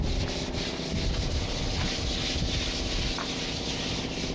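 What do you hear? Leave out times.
Hand scraping and rubbing on the sheet-metal rear panel of a Mercedes truck cab, in many short strokes, working off wrinkled old paint. A steady low machine hum runs underneath.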